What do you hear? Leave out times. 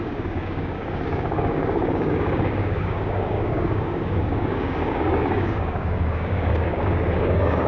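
Sikorsky S-92 helicopter flying low overhead.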